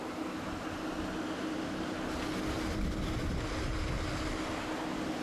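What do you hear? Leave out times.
Steady mechanical hum with two held tones under a noisy hiss.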